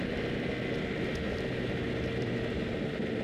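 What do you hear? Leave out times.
Snowmobile engine running at a steady cruising speed: a loud drone with a higher whine above it, its pitch barely changing.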